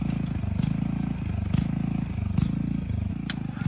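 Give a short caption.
Electric motor of a homemade water well drilling rig running: a low mechanical hum that swells and dips, with a few sharp clicks.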